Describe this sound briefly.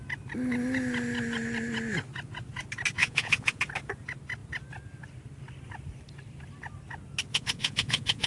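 Male black francolin calling: several bouts of rapid, harsh, clicking notes.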